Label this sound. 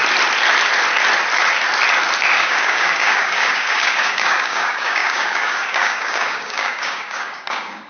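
applause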